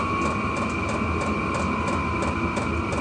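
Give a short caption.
Vevor all-in-one diesel heater running, its blower whine falling slowly in pitch as the heater is turned down from 4 Hz toward 2 Hz pump rate. Under it, a steady rumble and a fast, even ticking from the fuel dosing pump.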